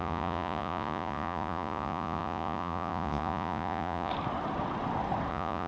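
Steady outdoor background noise: an even, low hum with no distinct events, with one faint click about three and a half seconds in.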